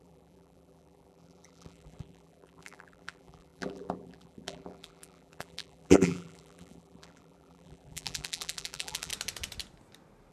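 Marker pens handled at a glass lightboard: scattered clicks and taps as markers are picked up and uncapped, then a rapid, even chattering of clicks for about a second and a half near the end as a marker works on the glass. A short vocal sound, falling in pitch, about six seconds in.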